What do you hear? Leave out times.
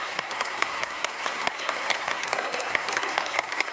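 Audience applauding steadily.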